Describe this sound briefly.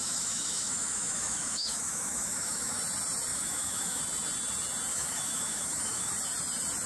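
Steady rush of a mountain valley stream.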